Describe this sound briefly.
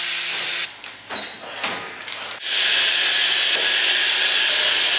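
Food-factory working sounds in quick succession: clattering, scraping and rubbing.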